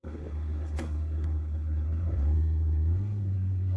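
Motor vehicle engine running with a loud, steady low rumble that starts suddenly just after the start and rises slightly in pitch about three seconds in.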